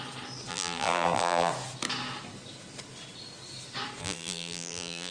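Two sharp, loud smacks from the massage, about a third of a second apart, followed a few seconds later by a couple of faint taps.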